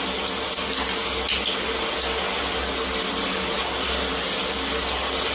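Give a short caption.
Hand-held shower head spraying water over a dog in a foamy plastic basin.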